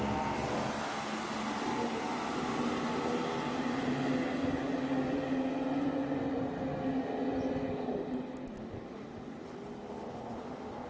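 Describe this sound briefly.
Thundercat racing powerboats' outboard engines running hard at high revs as the boats race past, a steady, wavering engine note from several boats together.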